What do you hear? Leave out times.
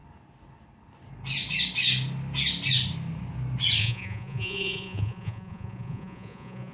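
Rose-ringed parakeets screeching.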